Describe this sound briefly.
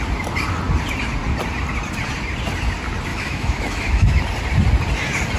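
Street ambience on a walk: a steady low rumble of road traffic with a few soft thumps, and faint bird calls now and then.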